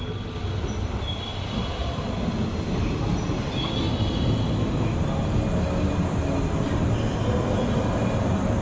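JR West 103 series electric commuter train pulling into the station platform: the rumble of wheels and motors grows louder over the first few seconds, then holds steady. Two brief high squeals come through, about one and a half seconds in and again about four seconds in.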